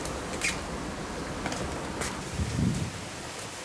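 Steady background hiss with a few faint, brief swishes and scuffs from two people moving through a sparring drill on a stone patio, and one soft low thump a little before the end.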